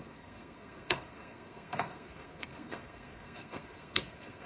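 A few faint, sharp clicks roughly a second apart, the first the loudest: a diamond painting pen's multi-placer tip pressing resin drills down onto the canvas.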